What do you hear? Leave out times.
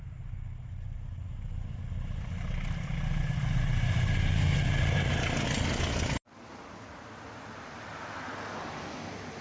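A train approaching along the line.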